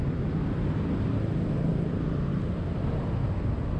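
Honda Click scooter running steadily while being ridden in traffic, its engine drone mixed with a steady low wind rumble on the helmet-mounted microphone.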